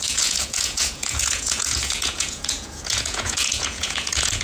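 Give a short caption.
Foil seasoning sachet crinkling in the fingers as it is shaken and squeezed over a dry instant-noodle block, with a rapid, uneven run of small ticks and rustles as the powder and packet edge hit the noodles.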